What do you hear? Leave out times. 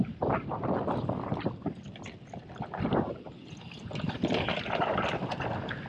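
Orbea Rallon full-suspension mountain bike riding fast down a rough gravel and rock trail: tyres crunching over stones and the bike clattering with uneven knocks from the bumps, with a steady rush of rolling and wind noise underneath.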